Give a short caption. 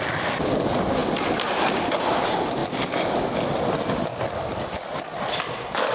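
Skateboard wheels rolling over rough concrete in a steady roar, with a few sharp knocks of the board against the ground along the way.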